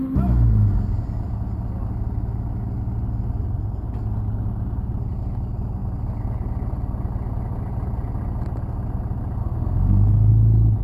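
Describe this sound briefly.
Heavy truck's engine running steadily while it hauls a flatbed trailer.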